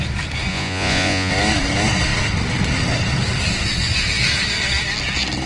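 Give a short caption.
2014 KTM 250 XC-W two-stroke dirt bike engine, heard from on the bike, revving up and down repeatedly as the rider works the throttle.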